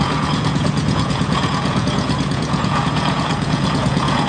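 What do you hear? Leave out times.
Steam traction engines running, a steady low mechanical hum.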